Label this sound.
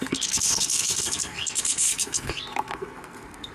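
goldfinch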